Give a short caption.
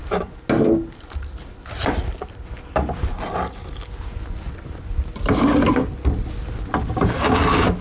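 A kitchen knife cutting cabbage on a cutting board, a few scattered cuts.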